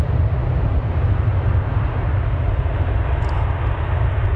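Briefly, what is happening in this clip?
Twin-engine widebody jet airliner on final approach with gear down.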